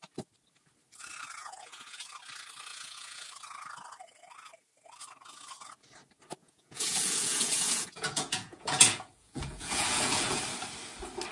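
Teeth being brushed at a bathroom sink. From about six and a half seconds in, a tap runs into the sink with water splashing, and there is one sharper splash or knock near the middle.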